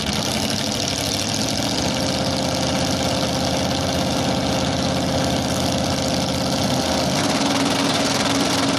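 Drag-racing Chevy II Nova's engine idling steadily as the car creeps forward, its note stepping up and getting a little louder about seven seconds in.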